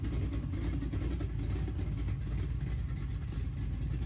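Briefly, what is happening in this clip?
Carbureted 365-cubic-inch LS V8 (a bored 6.0 LQ4) running on an engine stand through long-tube headers and mufflers.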